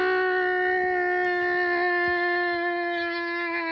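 A person's voice holding one long, steady cry, "ahh", for about four seconds, the pitch sliding down as it dies away at the end.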